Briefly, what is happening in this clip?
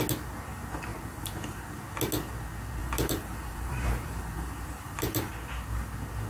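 Computer mouse clicking.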